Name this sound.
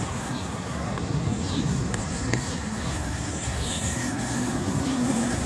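bird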